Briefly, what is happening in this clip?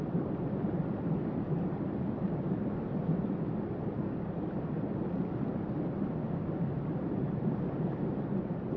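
Steady, muffled low rumble of a flowing stream heard from underwater, with no distinct splashes or pitched sounds.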